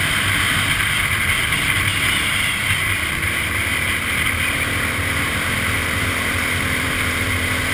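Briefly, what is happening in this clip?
Dual-sport motorcycle engine running at road speed, largely covered by steady wind rush on the bike-mounted microphone.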